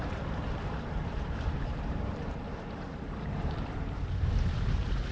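Wind buffeting the microphone and water rushing along the hull of a catamaran under way, with a deep, uneven rumble that grows louder about four seconds in.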